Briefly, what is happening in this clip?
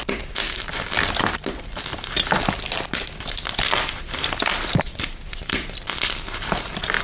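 Soft gym chalk blocks crushed and crumbled in bare hands: a dense run of small crunches and crackles as the chalk breaks apart into powder.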